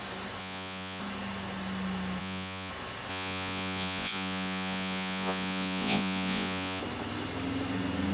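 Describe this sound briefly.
A screwdriver driving small screws into the cover of a Fispa SUP150 mechanical fuel pump: scattered light clicks and taps of tool and screws on metal.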